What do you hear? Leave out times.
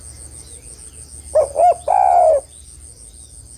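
Female spotted dove cooing, a lure call to males.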